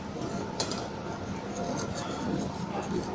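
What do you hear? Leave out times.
Iron filings sprinkled by hand onto a glass pane: faint, light scattered ticks and grainy patter.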